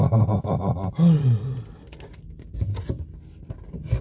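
A man's voice making drawn-out appreciative 'mmm' moans that rise and fall in pitch over a mouthful of burrito. From about two seconds in, quieter chewing follows, with small wet mouth clicks.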